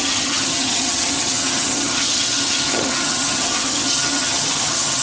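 A machine running steadily: an even, loud hiss with a constant low hum under it.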